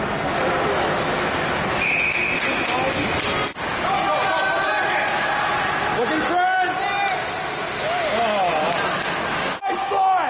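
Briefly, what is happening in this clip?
Ice hockey rink sound during youth play: spectators shouting and cheering, with the knocks and slams of pucks, sticks and players against the boards.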